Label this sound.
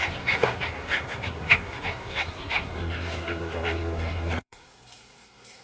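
dog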